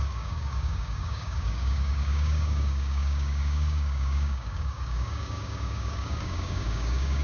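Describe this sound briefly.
Big swamp buggy's engine running at low revs close by, a deep steady hum whose revs dip and rise again several times.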